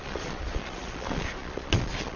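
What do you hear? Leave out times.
Dough being kneaded by hand inside a silicone kneading bag on a wooden cutting board: irregular dull thumps and rubbing as the bag is pressed, folded and set down.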